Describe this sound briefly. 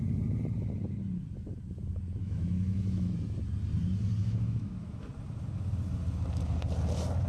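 2003 Dodge Ram 1500's 5.7-litre Hemi V8 running, its pitch rising and falling several times as the engine is revved and let back down.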